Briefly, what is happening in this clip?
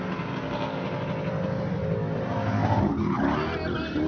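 A car doing donuts.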